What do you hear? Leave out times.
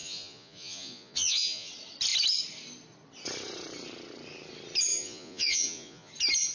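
Fischer's lovebird calling with sharp, high, repeated chirps.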